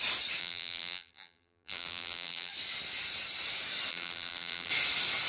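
Compressed-air blow gun hissing as it blows metal chips and coolant off the mill table and vises, in bursts: it cuts off about a second in, starts again half a second later and runs on with a brief break near the end.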